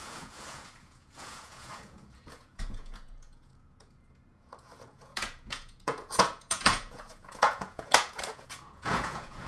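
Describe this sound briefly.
A knife slitting, and hands tearing, the shrink wrap and cardboard of a hockey card box, with crinkling plastic and sharp clicks and knocks as the box and the tin inside are handled.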